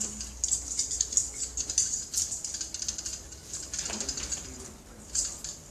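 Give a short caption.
Artificial Christmas tree branches rustling and crackling as a kitten climbs through them, a dense run of small clicks with baubles jostling.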